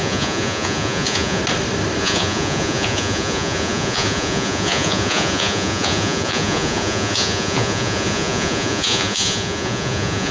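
Plastic trim panel above a Dell XPS M1730 laptop's keyboard being pressed into place by hand: about a dozen sharp, irregular plastic clicks as its clips snap in, the two loudest close together near the end.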